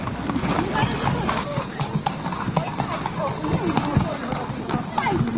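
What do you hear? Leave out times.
Racehorses' hooves clip-clopping at a walk on a paved path, many steps one after another, with people talking in the background.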